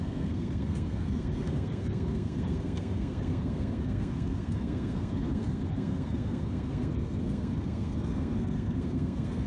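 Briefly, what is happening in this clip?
Steady low cabin noise of an Airbus A321-200 climbing after take-off, heard from inside the passenger cabin: engine and airflow noise.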